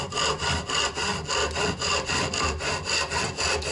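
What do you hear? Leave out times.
Hand saw cutting through a round wooden dowel in quick, steady back-and-forth strokes.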